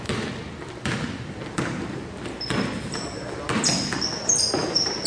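A basketball bounced on a court several times during play. From about halfway through, sneakers squeak in short, high chirps, and voices run underneath.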